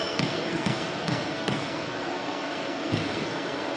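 A volleyball bounced on a hardwood gym floor, a run of thumps a little over two a second, then a pause and one more thump about two and a half seconds in.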